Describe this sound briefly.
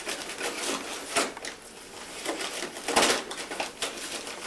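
Gift wrapping paper and plastic crinkling and rustling in irregular bursts as a Doberman noses through an opened present.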